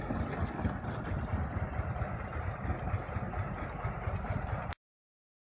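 A 4YZ-4 corn and silage harvester running steadily as it unloads corn ears into a truck bed, its engine and machinery making a dense low rumble. The sound cuts off abruptly about five seconds in.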